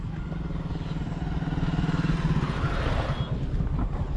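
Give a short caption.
A small engine running steadily with a low, rapidly pulsing rumble.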